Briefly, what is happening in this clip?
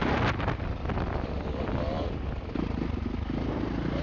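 Dirt bike engines revving and easing off as they climb the trail, the pitch rising and falling, heard from a helmet-mounted camera over a steady low rumble.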